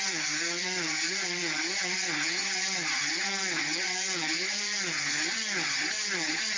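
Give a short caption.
Small handheld rotary tool with a cutting bit grinding the grease hole of a steel kingpin bushing, elongating it into a slot.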